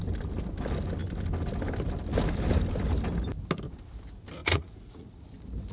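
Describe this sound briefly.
Pickup truck cab while driving on a snowy road.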